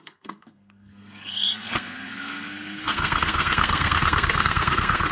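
A vacuum cleaner is switched on after a few clicks and its motor whines up in pitch. About three seconds in, a LEGO hinge-valve vacuum engine driven by the suction starts spinning, a loud, fast, even clatter over the vacuum's drone.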